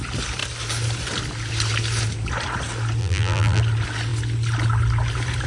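Water sloshing and splashing in small irregular bursts, over a steady low hum.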